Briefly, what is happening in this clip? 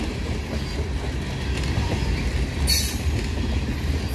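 Covered hopper cars of a potash freight train rolling past: a steady rumble and clatter of steel wheels on rail, with scattered sharp clicks.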